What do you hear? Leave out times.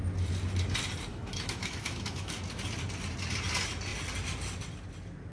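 A steady low hum.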